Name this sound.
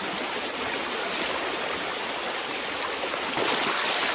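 stream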